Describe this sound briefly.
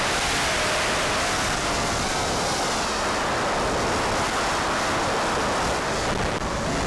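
FPV racing quadcopter's brushless motors and propellers heard from the onboard camera, a loud rushing noise of wind and prop wash with a faint motor whine that rises and falls in pitch as the throttle changes.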